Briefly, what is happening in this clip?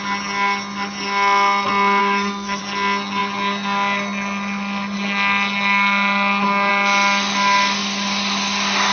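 1325 wood CNC router spindle running with a steady whine while its bit carves a relief into a wood board, the cutting noise swelling and fading as it works.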